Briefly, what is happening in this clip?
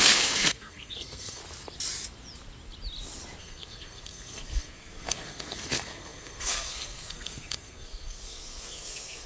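Fishing tackle being handled.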